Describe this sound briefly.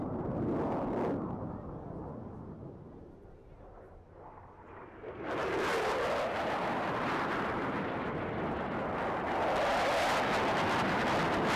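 Loud jet noise from US Air Force Thunderbirds F-16 Fighting Falcons flying past.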